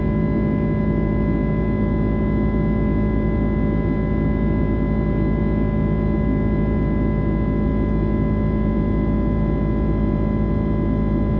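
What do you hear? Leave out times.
Steady jet cabin noise of a Boeing 767-300ER climbing out after takeoff: the General Electric CF6-80C2 engines' even hum with several steady tones over a rushing airflow, unchanging throughout.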